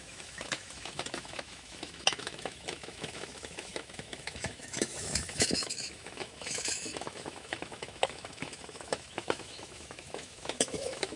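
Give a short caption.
A metal spoon clinking and scraping against a cooking pan as rui fish curry is scooped out, with irregular knocks and the curry sizzling in the pan.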